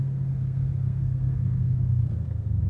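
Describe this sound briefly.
Twin-turbocharged 2011 Ford Mustang engine heard from inside the cabin while driving at low rpm and light throttle, off boost.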